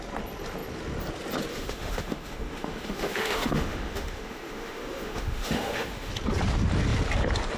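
Mountain bike riding over a rough trail: tyre noise with scattered knocks and rattles from the bike, and some wind on the microphone.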